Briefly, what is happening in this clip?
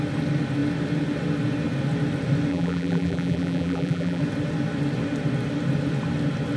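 Steady low whirring hum in a kitchen where a large steel pot of chicken broth is boiling on a gas stove.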